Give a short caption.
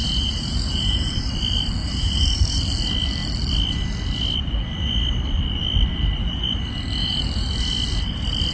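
Night chorus of crickets and other grass insects: one insect chirps steadily in an even pulse.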